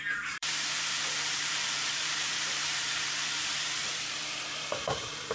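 Steak and chopped onion sizzling in a hot nonstick frying pan: a steady hiss that starts suddenly about half a second in. Around four and a half seconds in, two or three sharp clinks as a glass lid goes onto the pan, and the sizzle goes on more softly under it.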